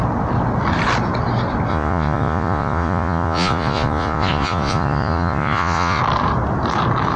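Steady outdoor background hiss with a handful of sharp metallic clicks and a brief rustle: a metal chain dog leash clinking and the camera being handled close to the microphone.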